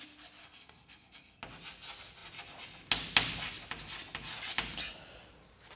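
Chalk scraping on a chalkboard as words are written: a run of short scratchy strokes starting about two seconds in, a few of them louder.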